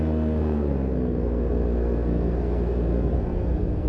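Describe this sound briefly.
Backpack paramotor's two-stroke engine and propeller running close behind the pilot. Its pitch dips and comes back up as the throttle is eased and reopened.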